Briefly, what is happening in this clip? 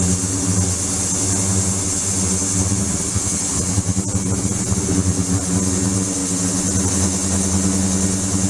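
Ultrasonic cleaning tank running with its microbubble-generating liquid circulation system: a steady hum made of several fixed low tones.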